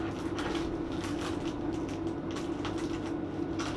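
Scalpel cutting open a small wrapped package: irregular crinkling and rustling of the wrapping, over a steady low hum.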